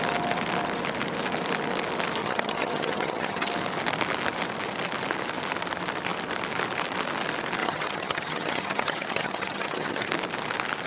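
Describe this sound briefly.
Steady rain, with many small drop ticks close to the microphone.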